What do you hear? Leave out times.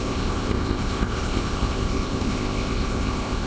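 Bench grinder.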